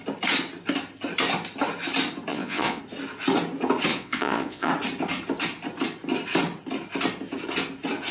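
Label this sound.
hand plane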